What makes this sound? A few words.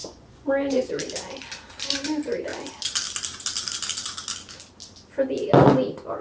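dice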